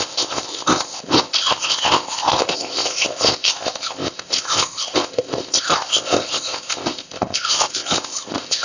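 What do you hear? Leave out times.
Freezer frost bitten and chewed close to the microphone: a dense run of crisp crunches.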